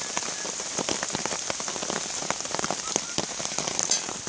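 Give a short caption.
Steady rain falling, with many separate drops striking throughout.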